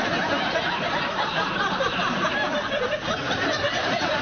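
Studio audience laughing steadily, a dense mass of many voices that holds at an even level.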